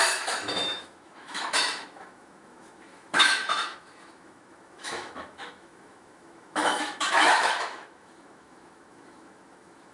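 Steel utensils clattering and scraping in a kitchen sink while being washed, in about five separate bursts, the longest and loudest a little after halfway.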